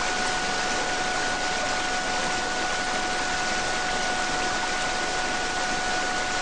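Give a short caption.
Recorded waterfall rushing steadily, with a 'DNA repair' healing-frequency tone laid over it: two steady pure tones, the upper one an octave above the lower, held unchanging throughout.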